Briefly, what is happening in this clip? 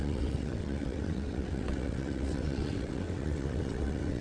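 Vehicle driving slowly off-road over rough ground, heard from inside the cabin: a steady low engine and tyre rumble with scattered clicks and rattles.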